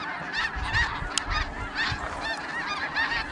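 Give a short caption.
Snow geese calling in a dense, continuous chorus of many overlapping short honks from a large flock.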